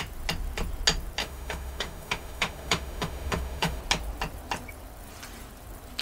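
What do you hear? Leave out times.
Gränsfors Bruk Large Swedish Carving Axe taking short chopping strokes on a split cherry spoon blank.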